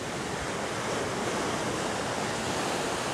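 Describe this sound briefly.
Caribbean Sea surf breaking on a rocky shore.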